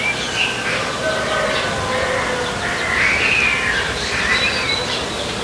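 Birds singing in the early morning: short, high chirping and warbling phrases from several birds, one after another, over a faint outdoor background hiss.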